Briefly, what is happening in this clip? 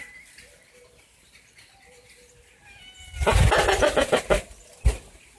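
Cockerel calling.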